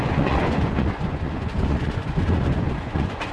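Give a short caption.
Wind buffeting the microphone held out at the side of a moving passenger train, over the running noise of the coach on the rails. It is a loud, steady, gusty rumble throughout.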